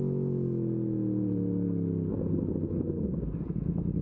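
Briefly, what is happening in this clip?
Yamaha MT-10 SP crossplane inline-four through an Akrapovič exhaust, heard on the move.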